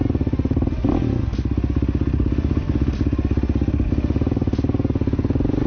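Yamaha YFZ450R's single-cylinder four-stroke engine running at low revs as the quad rolls off gently, with a short blip of throttle about half a second in. It is a new engine being broken in, ridden easy.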